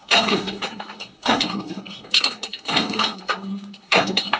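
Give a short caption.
Wooden handloom weaving inabel cloth.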